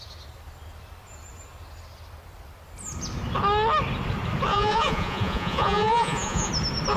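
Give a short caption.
Small birds chirping in short, high-pitched phrases.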